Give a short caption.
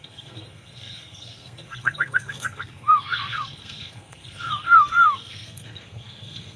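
White-breasted waterhen chicks peeping.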